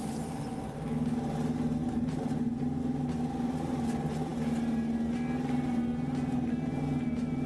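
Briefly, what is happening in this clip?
Volkswagen Baja Bug's air-cooled flat-four engine pulling under load up a steep dirt hill climb.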